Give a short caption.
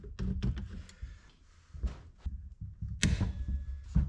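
Steel bar clamps clattering and knocking against the wood and the workbench as they are set and tightened on a glued-up wooden armrest. There are a series of knocks.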